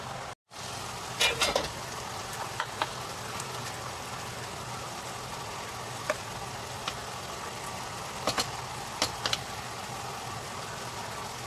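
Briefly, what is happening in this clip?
A spatula scraping and tapping against a cast-iron pan as a wet mixture of ground pork, tomato and potato is stirred, over a steady low hum. The scrapes come scattered.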